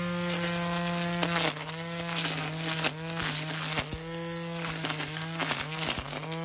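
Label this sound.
string trimmer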